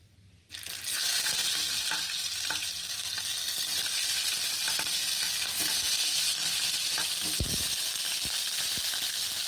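Stuffed green capsicums being lowered into hot oil tempered with mustard seeds, which sizzles from about half a second in, a steady hiss with scattered small pops. A single sharp knock comes about three quarters of the way through.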